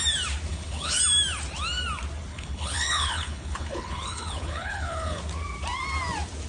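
Newborn kittens mewing: a string of about fifteen short, thin, high-pitched mews, each rising and then falling in pitch, coming in quick clusters and fainter toward the end.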